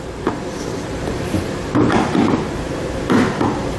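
Flathead screwdriver clicking and scraping against a plastic stake-pocket cap on a truck bed rail as it is worked underneath to pry the cap out. A few sharp clicks, the loudest clustered about two seconds and three seconds in, over faint room hum.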